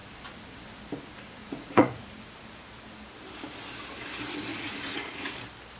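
A few soft knocks, the loudest about one and a half seconds in, then a kamishibai picture card sliding out of its wooden stage frame: a paper-on-wood scrape that grows louder for about two seconds and cuts off suddenly.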